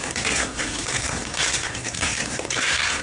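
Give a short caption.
Hands crushing and crumbling chunks of blue-dyed gym chalk over a heap of chalk powder: a steady, irregular crunching made of many small crackles and snaps.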